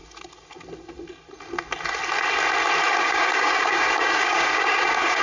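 Audience applauding. It starts about one and a half seconds in after a quiet start, builds quickly and holds steady.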